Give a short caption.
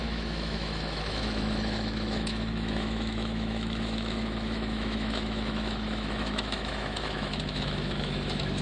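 Turbocharged KA24DE 2.4-litre four-cylinder engine in a Datsun 510, heard from inside the cabin, running under a haze of road noise.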